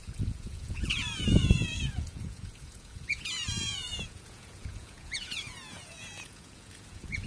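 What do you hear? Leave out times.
Asian small-clawed otters calling.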